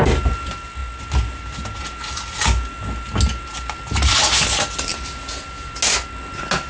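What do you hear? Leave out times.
IKEA TUPPLUR roller blind being handled and pulled down: scattered sharp plastic clicks and knocks.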